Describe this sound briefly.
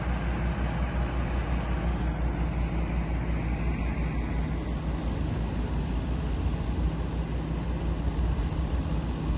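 Massey Ferguson 385 tractor's four-cylinder diesel engine running steadily under load, driving a wheat thresher, with the thresher's steady rush of noise as straw is fed through and blown out.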